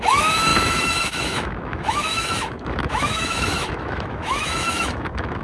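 Electric anchor windlass motor whirring in five short bursts, each one spinning up in pitch and then holding steady. The windlass button is being tapped to haul the anchor chain in slowly. Wind buffets the microphone underneath.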